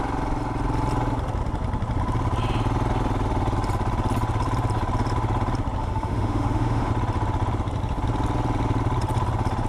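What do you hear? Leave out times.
Royal Enfield Himalayan's 411 cc single-cylinder engine running steadily as the motorcycle climbs a dirt trail uphill.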